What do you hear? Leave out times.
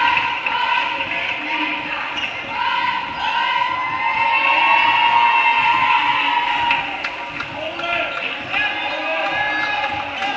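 Several basketballs being dribbled on a hardwood gym floor during warm-ups, the bounces overlapping, with voices echoing in the hall.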